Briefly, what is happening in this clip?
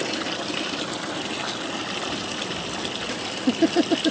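Water from a garden hose running into a Rothco cotton canvas bucket.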